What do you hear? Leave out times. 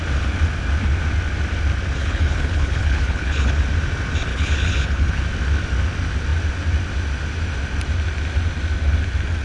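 Yamaha Fazer 250's air-cooled single-cylinder engine running steadily while the motorcycle cruises along a road, under heavy wind rumble buffeting the on-bike camera microphone.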